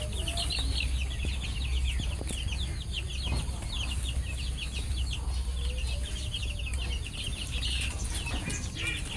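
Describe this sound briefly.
Baby chicks peeping in a rapid, continuous stream of short high chirps, with a few low gliding clucks from a hen.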